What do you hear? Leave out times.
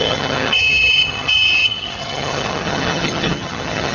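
A high-pitched vehicle horn tooting in short beeps.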